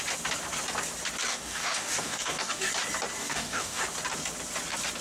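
A van driving slowly over a snow-covered road, heard from its open rear doors: a steady rumble and hiss with frequent irregular crackles and rattles.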